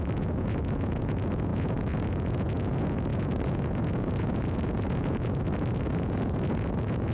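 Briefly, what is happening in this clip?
Severe thunderstorm straight-line winds, gusting around 50 mph, blasting across the microphone: a loud, steady rushing roar, heaviest in the low end.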